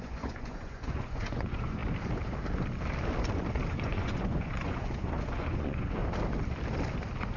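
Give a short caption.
Mountain bike descending a dirt trail at speed: wind buffeting the microphone over tyres rolling on dirt, with frequent knocks and rattles as the bike goes over bumps.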